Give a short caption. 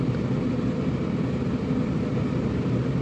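Steady fan-like hum of room noise.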